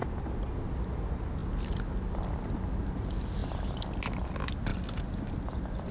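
A hand reaching into water, lily pads and weed to grab a largemouth bass and lift it out, making a few short wet splashes and squelches, with a cluster about four seconds in. A steady low rumble of wind on the microphone runs under it.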